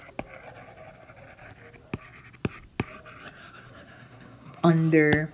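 Stylus tip writing on a tablet's glass screen: faint scratching strokes as a word is written in cursive, broken by a few sharp taps as the pen lifts and touches down.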